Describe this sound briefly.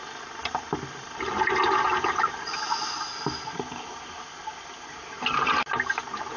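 Scuba diver breathing through a regulator underwater.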